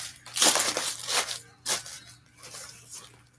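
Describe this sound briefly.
Bags and packed items being handled, rustling and crinkling in irregular bursts.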